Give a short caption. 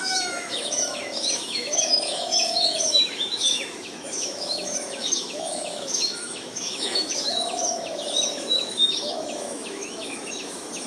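Outdoor chorus of many small birds chirping and twittering without pause.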